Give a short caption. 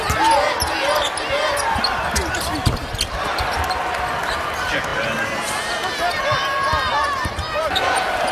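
Game sound from a basketball arena: a ball bouncing on a hardwood court with repeated sharp bounces, short sneaker squeaks, and a steady murmur of crowd voices.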